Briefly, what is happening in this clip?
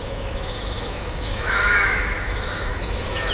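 Birdsong.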